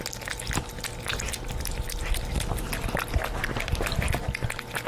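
Cat eating from a metal bowl: a quick, irregular run of chewing clicks and smacks.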